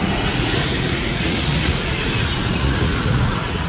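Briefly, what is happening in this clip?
Street traffic in which motorbikes and cars pass, giving a steady mix of engine and tyre noise.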